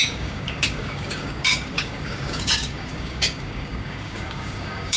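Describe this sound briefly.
Metal spoons and forks clinking and scraping on porcelain plates and bowls during a meal: irregular short clinks throughout, over a steady low hum.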